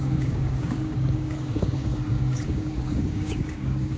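Boat engine running with a steady low hum, over wind and water noise, with a short sharp click near the end.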